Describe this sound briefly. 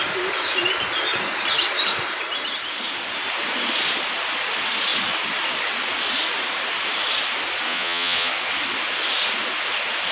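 Insects in the forest.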